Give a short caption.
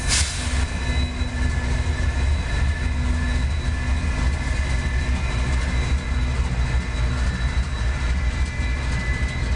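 A freight train passing close by: a heavy low rumble of wheels on rail that grows louder as Union Pacific diesel locomotives come past.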